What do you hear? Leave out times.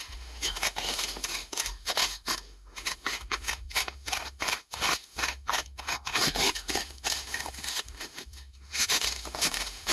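Quick, irregular scraping and clicking of a digging tool working through stony ground.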